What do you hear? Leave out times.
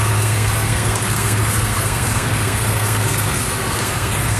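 Water pouring steadily from a plastic watering can's spout onto seed-starting trays of moist potting soil, gently watering in newly sown seeds. A steady low hum runs underneath.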